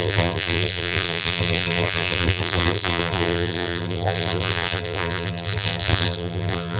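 Knife scraping scales off a carp, a quick series of rasping scratches with each stroke against the grain of the scales. The loudest strokes come about two and a half seconds in, and they thin out to a few more near the end.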